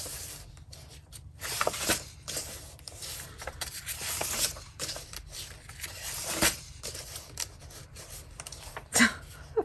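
Paper pages of a paperback coloring book being turned and pressed flat by hand: several short rustles as pages flip, with softer rubbing of hands on the paper between them.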